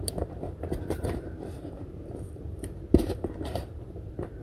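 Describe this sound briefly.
Hands pressing a bundle of electrical wires against a panel edge and taping it down with duct tape: scattered scrapes, rubs and small clicks.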